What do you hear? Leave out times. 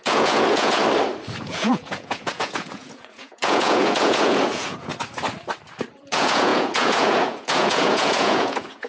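Semi-automatic pistol fired in fast strings right at the microphone, the shots running together in echo, with short pauses between strings.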